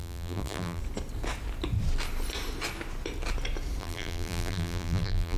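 Close-miked chewing of a mouthful of lamb burger: wet mouth clicks and smacks scattered throughout, with a few soft low thumps, the strongest near the end.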